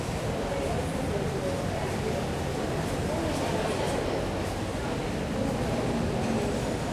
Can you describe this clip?
Medellin Metro Outside Walla FormatA
Walla from outside of a Medellin's metro station Ambisonics Format A. Recorded with Zoom H3-VR.